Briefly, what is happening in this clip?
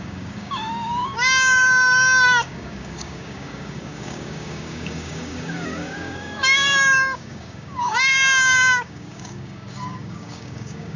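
Calico cat meowing over and over to beg for food.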